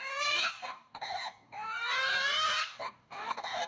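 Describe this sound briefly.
A large flock of sun and jenday conures chattering and squawking together in a dense, high-pitched din.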